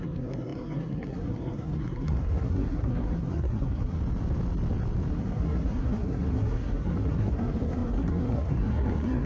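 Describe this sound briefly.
Kawasaki Ninja 400's parallel-twin engine running under way.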